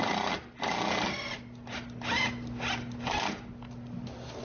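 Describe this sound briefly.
Cordless screwdriver run in about five short bursts, its small motor whining up to speed each time.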